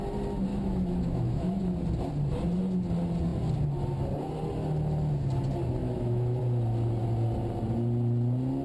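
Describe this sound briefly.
Vauxhall Astra Mk2 1400 rally car's four-cylinder engine at full stage pace, heard from inside the cabin. Its pitch climbs through the gears with a drop at each change.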